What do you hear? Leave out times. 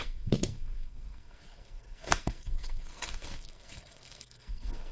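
Clear plastic shrink wrap being torn and pulled off a cardboard trading card box, in several short rips and crinkles, with the box handled in between.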